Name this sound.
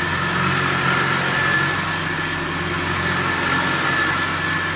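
vacuum cleaner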